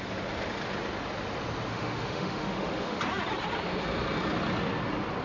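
Steady road-traffic noise of cars on a city street: a continuous rush of engines and tyres, with a short sharp click about three seconds in.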